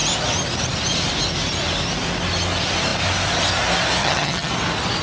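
Street traffic: a car passes close while a low-floor Melbourne D-class (Siemens Combino) tram moves slowly through a curve. Steady road noise throughout, with no single loud event.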